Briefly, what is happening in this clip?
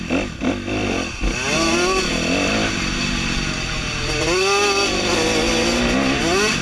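Dirt bike engine heard from the rider's helmet, revving up and falling back several times as the throttle is opened and closed on a trail ride.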